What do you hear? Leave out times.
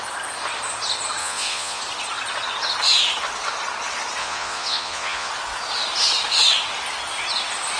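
Natural ambience of steadily flowing water with many small birds chirping and calling over it.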